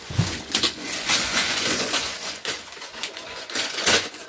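Wrapping paper crinkling and tearing in irregular rustles and rips as a child unwraps a present.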